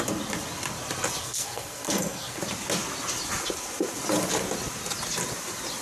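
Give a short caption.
Scattered light clicks and taps as a cardboard box is pushed onto a wire-mesh shelf and handled, over a low steady background.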